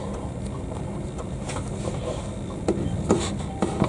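Fingers quietly working a small piece of soft modelling clay: faint rubbing, with a few small ticks in the second half.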